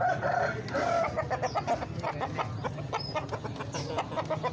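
Fighting-cock roosters clucking in a fast run of short notes, with a couple of longer calls in the first second or so.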